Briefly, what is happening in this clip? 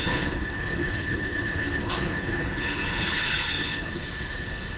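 A freight train's cars roll past with a steady rumble and a high, thin wheel squeal.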